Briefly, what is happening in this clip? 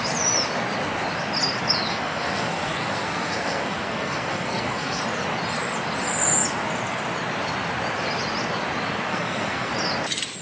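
Steady rush of a nearby mountain river and waterfall.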